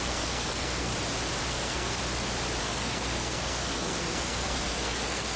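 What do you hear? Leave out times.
Loud, steady hiss of static covering the whole recording, with a low hum beneath it and no game sounds standing out.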